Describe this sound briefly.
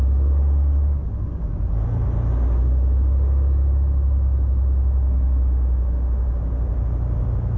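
Caterpillar C15 diesel of a Peterbilt 389 running under load as the truck tows a container chassis at low speed: a deep, steady drone.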